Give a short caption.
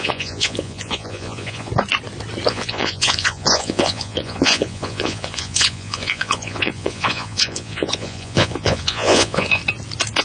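Close-miked eating: biting into and chewing soft pieces of beef bone marrow in sauce, with wet mouth sounds coming in short, irregular bursts.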